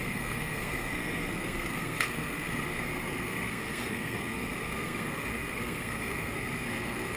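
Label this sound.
machinery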